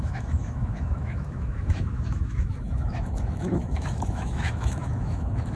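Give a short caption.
A Dalmatian and a Miniature Pinscher play-wrestling on dry dirt: dog breathing and small vocal noises with scattered scuffs and taps, over a low rumble.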